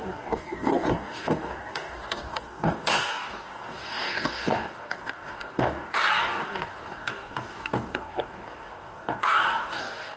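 Irregular hand-handling knocks, taps and clicks of hard plastic engine-bay parts as the air filter housing lid is pressed and clipped into place, with a few louder knocks every couple of seconds.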